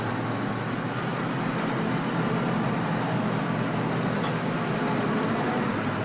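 Farm machinery running steadily: an even engine drone with a low hum under broad mechanical noise.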